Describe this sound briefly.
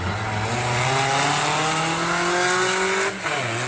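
Drag-race launch: car engines revving hard off the line, climbing in pitch with drops at gear shifts.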